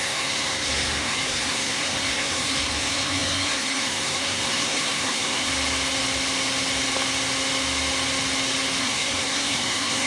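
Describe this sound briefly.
Electric blower driving air through a home-built venturi air amplifier, turned up to high on a speed controller.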